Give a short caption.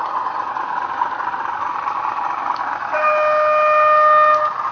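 Legomanbiffo DCC sound decoder in a Bachmann Class 40 model locomotive, playing through a pair of 27mm speakers: a recorded English Electric diesel engine running.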